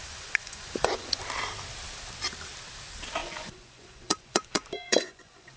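Browned onion slices sizzling in hot oil in a steel karahi as a slotted spoon scoops them out. The sizzling drops away suddenly about two-thirds of the way in, followed by a quick run of sharp metallic clinks of the spoon against a steel plate.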